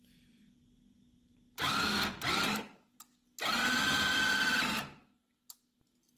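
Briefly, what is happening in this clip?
Electric landing gear on a Honda Gold Wing motorcycle.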